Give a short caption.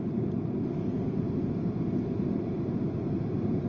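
Steady low rushing noise inside a jet airliner's cabin, the engines and airflow running without change.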